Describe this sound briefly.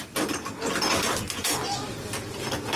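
A few sharp clicks and knocks as an apartment's front door is unlocked and opened.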